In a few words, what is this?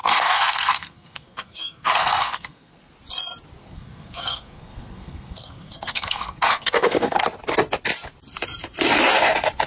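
pouring pellets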